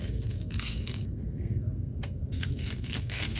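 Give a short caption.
Parchment paper crinkling and rustling in irregular bursts as hands handle a whole raw fish on it, stuffing the cavity with lemon.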